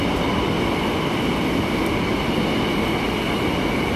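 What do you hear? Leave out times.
Seoul Subway Line 8 train running at speed, heard from inside the passenger car: a steady rumble of wheels and running gear, with faint steady high tones above it.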